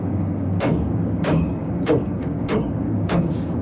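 Car turn-signal indicator ticking steadily, about one and a half ticks a second, over the low engine and road rumble inside a moving vehicle's cabin.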